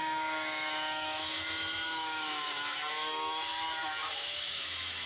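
Electric angle grinder running at full speed while grinding a chamfer into a steel planter part, a high whine over a grinding hiss. Its pitch dips briefly about two and a half seconds in and falls away near the end as the motor winds down.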